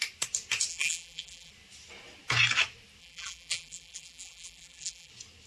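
Plastic popsicle moulds clicking and scraping against their plastic stand as they are handled and one is lifted out: a quick run of clicks at the start, a short louder scrape about two and a half seconds in, then scattered faint clicks.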